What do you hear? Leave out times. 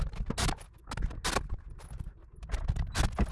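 Irregular knocks, low thuds and sharp clicks of a person moving about and handling tools and cables on a hollow plywood van floor.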